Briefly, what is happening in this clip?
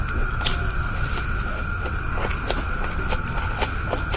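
Close-miked eating sounds: chewing and small wet mouth clicks and smacks, scattered irregularly, as rice and fried fish are eaten by hand. A faint steady high-pitched tone sits behind them.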